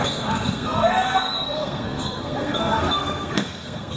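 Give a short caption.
Volleyball play in a large gym: the ball is struck again and again by hands and hits the floor, in short knocks and slaps, amid players' calls and shouts and spectators' voices that carry around the hall.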